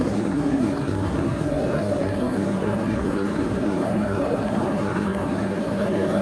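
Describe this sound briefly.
Sumitomo SH250 excavator's diesel engine running steadily, heard from inside the operator's cab: a loud, even hum.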